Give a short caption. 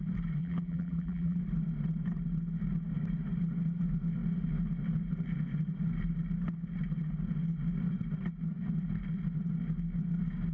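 Super DN iceboat sailing over smooth lake ice, its steel runners making a loud, steady hum that carries through the wooden hull.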